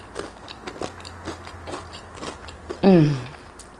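Close-miked chewing of crispy-edged pancakes: soft crunches about twice a second, and a loud "mmm" of enjoyment falling in pitch about three seconds in.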